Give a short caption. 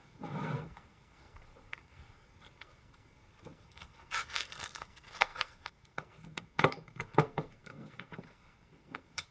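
Minolta Freedom Action Zoom 35mm point-and-shoot being loaded with film: scattered plastic clicks, snaps and taps as the camera and film are handled.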